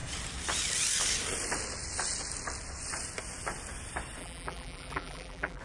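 HSP 94123 1/10 brushless RC drift car passing close by on asphalt: its motor and tyre hiss rises to a peak about a second in, then fades as the car drives away. Faint sharp ticks repeat about twice a second over a low steady wind rumble.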